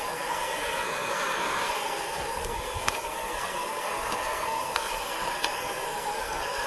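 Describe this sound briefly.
Portable gas camp stove burner hissing steadily under a frying pan of heating olive oil, with a few light clicks and knocks from plastic lids and containers being handled.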